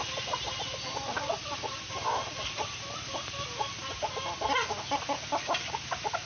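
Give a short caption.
A flock of chickens clucking, the clucks coming in scattered clusters.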